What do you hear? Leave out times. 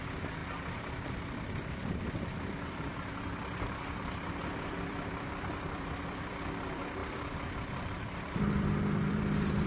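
An engine running steadily with an even hum.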